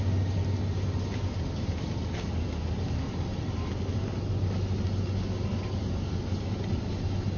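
Steady low hum of supermarket refrigerated display cases and ventilation, with a few faint clicks.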